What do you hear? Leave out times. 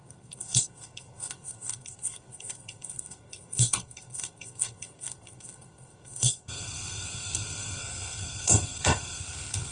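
Beef and seaweed frying in a nonstick wok. It starts nearly quiet, with a few sharp clicks of metal tongs on the pan.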